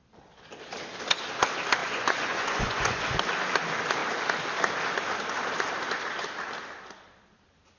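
Audience applauding after a performance: clapping that builds up about half a second in, holds steady, and fades away near the end.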